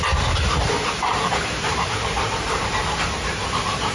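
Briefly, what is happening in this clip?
Golden retriever panting steadily.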